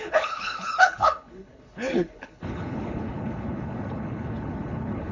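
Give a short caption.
Men's voices laughing and exclaiming.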